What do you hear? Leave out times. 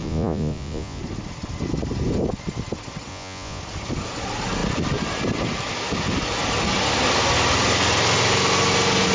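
Subaru Impreza WRX Type R STi's 2.0-litre turbocharged flat-four (EJ20 boxer) running with the bonnet open and being free-revved in uneven blips.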